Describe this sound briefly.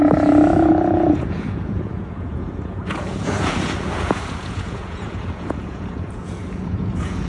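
Sea lions growling.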